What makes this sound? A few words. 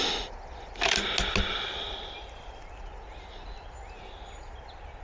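rifle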